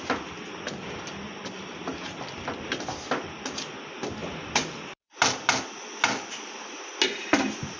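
A spatula knocking and scraping against a wok as chicken in thick gravy is stirred, in irregular clicks a fraction of a second apart. The sound drops out for an instant a little past halfway, and near the end a glass lid clinks onto the wok.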